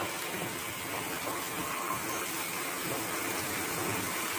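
Fish-head soup broth at a rolling boil in a pot, a steady bubbling hiss, with a faint clink of a metal ladle against the pot just at the start.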